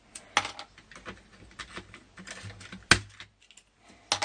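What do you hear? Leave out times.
Irregular sharp plastic clicks and clatter: keycaps of an Amiga A600 keyboard being pulled off and dropped into a plastic tub.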